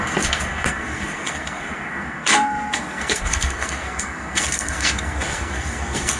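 Footsteps through debris on a mill floor, with scattered clicks and knocks and one sharp metallic clink that rings briefly about two and a half seconds in, over a low rumble.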